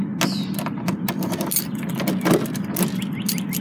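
A ring of keys jangling and clicking while a key is worked into the lock of a metal door lever handle, with scattered sharp metallic clicks. A steady low hum runs underneath.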